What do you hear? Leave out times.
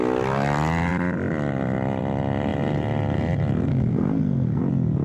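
Trail motorcycle engines running close by.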